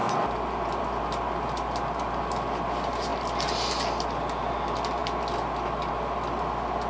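Steady motor hum with faint scattered clicks and taps from handling a small plastic crankbait, and one sharper click near the end.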